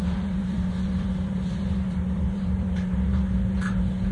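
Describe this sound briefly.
Steady low drone and rumble.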